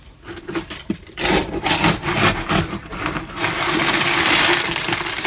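Bag of dog food crinkling and rustling as it is handled and opened, starting about one and a half seconds in and growing busier toward the end.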